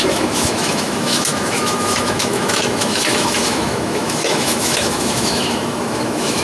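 Scattered light clicks and taps of hand tools and parts being handled on an engine's intake manifold as its bolts are taken off, about half a dozen in all, the loudest a little before four and a half seconds in.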